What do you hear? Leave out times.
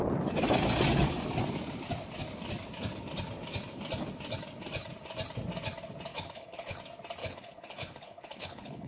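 Pratt & Whitney radial engine of a biplane crop duster turning over with an even pulsing on a cold start.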